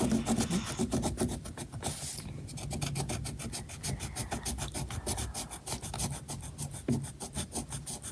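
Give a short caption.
Pen tip scratching across paper in quick repeated strokes, faint, as a drawing is scribbled and shaded in.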